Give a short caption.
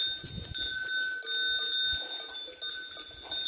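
Sheep bells on a grazing flock, ringing and jingling on and off as the sheep move, with low rumbling now and then.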